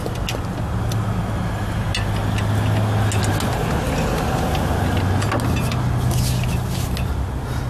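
Socket and torque wrench clicking now and then against the axle's backing-plate nuts as they are tightened to torque, a few sharp metal clicks, over the steady low hum of a vehicle engine running.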